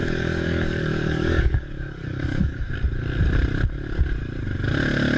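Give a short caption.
Racing ATV's engine revving up and down as it is ridden hard, easing off briefly now and then, with constant rattling and knocks from the machine over rough ground.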